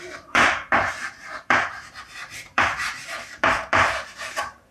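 Handwriting: about eight quick, scratchy strokes of a pen or marker on a writing surface, each starting sharply and fading, with short pauses between.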